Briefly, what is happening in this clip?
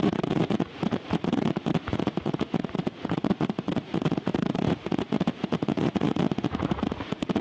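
A fireworks display firing a dense, unbroken barrage of aerial shell bursts and crackling, the reports following one another so quickly that they run together.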